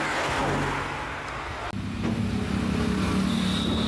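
A motor vehicle going by, followed from about halfway by a vehicle engine running steadily, with a thin high whistle joining near the end.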